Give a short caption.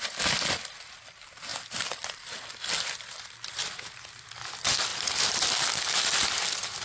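Hands pulling apart and crumpling dry fallen leaves and crumbly, papery debris, a run of crackling, tearing rustles.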